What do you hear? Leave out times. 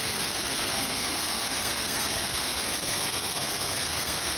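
Steady, even hiss that never changes.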